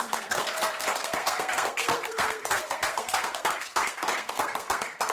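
A small group of people applauding, with the separate hand claps distinct and overlapping throughout.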